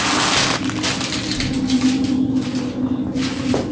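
Thin plastic film crinkling as it is peeled off a stack of baklava phyllo sheets, with one sharp crackle about half a second in, then softer rustling as hands smooth the dough sheets flat.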